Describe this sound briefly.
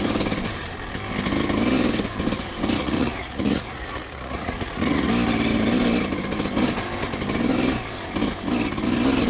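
Dirt bike engine ridden hard on a trail, revving up and down as the throttle opens and closes, with repeated rising and falling sweeps in pitch.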